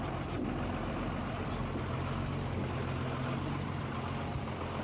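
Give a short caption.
Diesel engine of a Tata heavy truck running as it manoeuvres at low speed.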